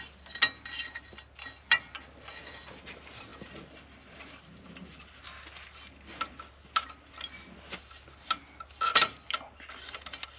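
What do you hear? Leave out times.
Irregular metallic clinks, clicks and rubbing as hands route the front wheel's ABS sensor wire and its clips around the hub and steering knuckle, with a few sharper knocks scattered through.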